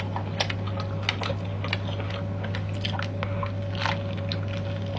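A person chewing and biting into a hand-held steak topped with cheese: many small, soft wet mouth clicks and smacks, over a steady low hum.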